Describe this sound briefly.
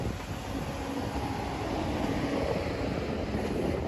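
A TGV Duplex and a TGV Lyria, coupled as one train, running past along the track: a steady rumble of steel wheels on the rails.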